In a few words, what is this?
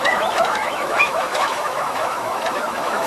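guinea pig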